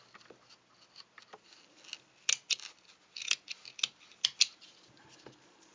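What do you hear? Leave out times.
Scissors cutting through a doubled layer of felt.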